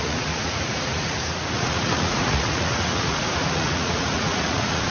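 Steady rushing of water from a waterfall cascade, an even hiss that swells slightly a little under two seconds in.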